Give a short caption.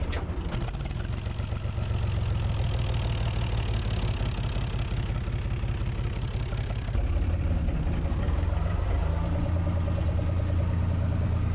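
UTB 445 tractor's three-cylinder diesel engine running, heard from inside the cab just after starting.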